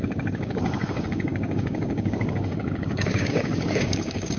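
A small engine running steadily, a low even sound throughout.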